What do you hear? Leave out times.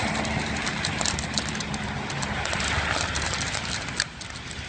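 Cars driving past on a wet, slushy road, a steady rushing noise, with wind and handling rumbles on the phone's microphone.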